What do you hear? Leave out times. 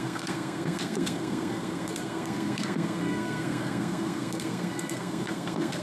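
Scattered clicks of a computer keyboard and mouse, some single and some in quick little clusters, over a faint steady hum.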